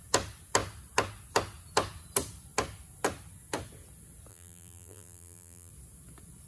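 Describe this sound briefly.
Sharp, ringing strikes of a hand tool on round wooden poles of a pole frame.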